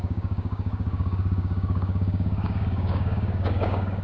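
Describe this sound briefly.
Honda 400EX ATV's single-cylinder four-stroke engine running as it is ridden slowly over rough dirt trail, the engine note rising and falling with the throttle, with a couple of brief swells in pitch.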